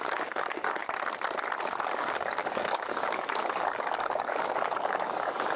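A crowd applauding, with dense, steady clapping from many hands.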